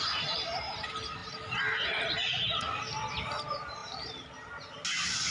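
Birds chirping in the background, many short chirps scattered through, busiest around the middle. Near the end a steady hiss comes in suddenly.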